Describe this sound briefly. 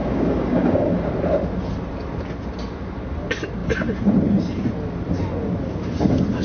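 Steady running rumble of a Kintetsu 50000 series Shimakaze electric limited express, heard inside the front observation car.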